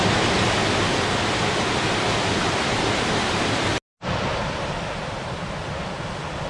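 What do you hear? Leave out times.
Rushing stream water cascading through a rocky gorge, a steady hiss, cut into several short clips by brief silent gaps.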